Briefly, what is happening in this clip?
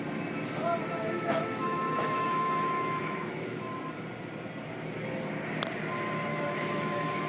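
Automatic tunnel car wash running: a steady mix of machinery hum, spraying water and cloth brushes working over a car, with a few held whining tones and occasional clicks and knocks.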